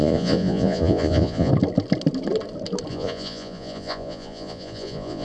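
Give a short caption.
Underwater sound picked up by a submerged camera while snorkeling: a dense, steady crackle of fine clicks over a water hiss.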